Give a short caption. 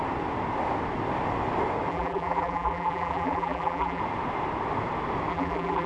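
JR 223-series electric train running steadily, a continuous rumble of wheels on rail and traction noise heard from inside the driver's cab.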